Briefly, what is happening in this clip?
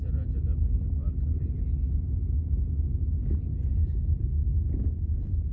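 Car interior noise while driving on a wet road: a loud, steady low rumble from the engine and tyres.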